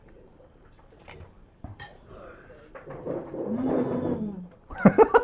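A few light clinks of chopsticks and utensils against bowls, then a drawn-out 'mmm' of approval from someone tasting hot food, rising and falling in pitch. A burst of laughter comes near the end.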